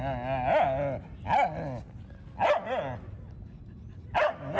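A small, aggressive dog barking, five sharp barks in bursts. Between the first few barks it gives a drawn-out, wavering whine.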